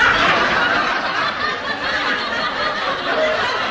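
A crowd of people laughing together, a canned laugh track that starts abruptly.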